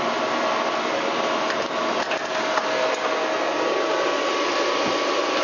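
Computer cooling fans running loud, a steady rushing whir with a constant whine over it, with a few light clicks in the middle.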